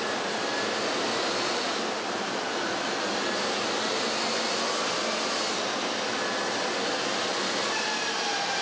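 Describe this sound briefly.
MAN truck running on a chassis dynamometer, its engine and drivetrain noise mixed with a whine from the rollers.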